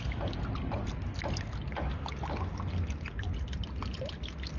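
Grape vinegar dribbling in a thin stream from a plastic bottle's barely opened inner cap into a basin of water, making irregular small drips and splashes on the water's surface.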